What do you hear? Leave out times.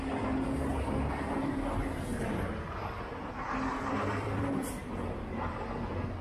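Road traffic passing close by.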